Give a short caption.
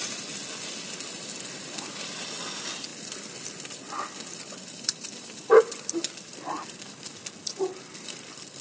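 Dry evergreen Christmas greenery burning in an open bonfire: a steady hiss and crackle with scattered sharp pops, growing slowly quieter as the blaze dies down.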